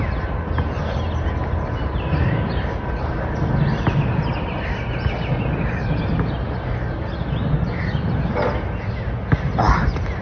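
Outdoor ambience: birds calling throughout over a steady low rumble, with a short, louder animal call just before the end.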